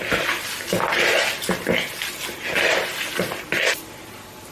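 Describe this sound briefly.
Hands squishing and kneading raw lamb mince with spices in a plastic bowl.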